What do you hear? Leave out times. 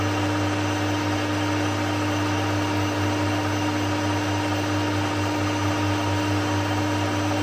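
Harrison 140 lathe running with its spindle engaged.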